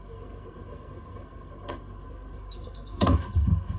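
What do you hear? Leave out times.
A British Shorthair cat jumping up onto a carpet-covered wall shelf.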